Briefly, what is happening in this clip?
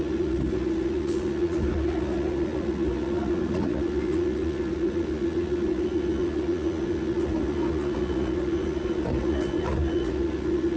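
Inside a Solaris Trollino 18 trolleybus: a steady electrical hum from the drive runs throughout, while the low running rumble fades as the bus slows to a halt.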